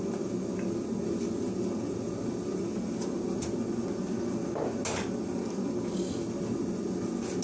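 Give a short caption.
Wooden mallet striking the back of a hatchet to drive it down through a short firewood log, splitting slabs off its sides.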